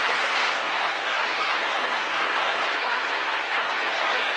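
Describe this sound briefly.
Steady rush of wind and road noise while riding a Yamaha Mio Soul i 125 scooter at speed, with wind buffeting the camera microphone and no clear engine note standing out.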